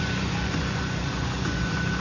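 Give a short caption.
Steady low mechanical hum with a thin high steady tone over it and an even background hiss.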